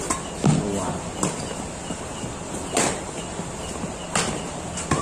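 Badminton rackets striking a shuttlecock in a doubles rally: sharp hits about every one to two seconds, the loudest about half a second in, with lighter taps between.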